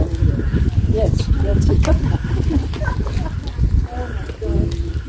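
Indistinct chatter of several women talking as they walk together, with their footsteps on asphalt.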